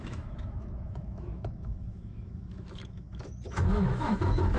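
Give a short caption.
Knocks and clicks of climbing into the truck cab.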